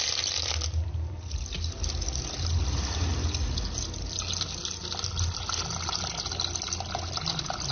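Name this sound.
sea snails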